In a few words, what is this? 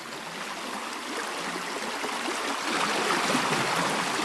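stream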